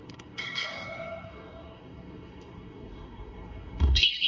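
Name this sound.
security alarm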